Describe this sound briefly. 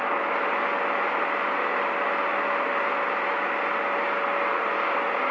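Steady noise of street traffic, easing slightly as cars move off in the first moments, with a faint steady hum.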